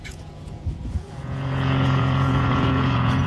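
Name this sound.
vehicle engine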